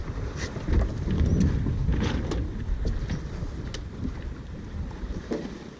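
Wind buffeting the microphone and water rushing past the hull of a J/111 racing sailboat under way, with a few short clicks and knocks from on deck. The low wind rumble eases near the end.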